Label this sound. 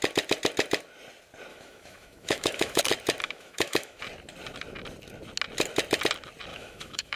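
paintball gun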